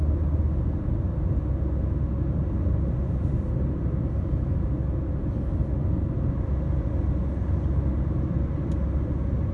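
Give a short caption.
Steady low rumble of tyre and engine noise inside a moving car's cabin.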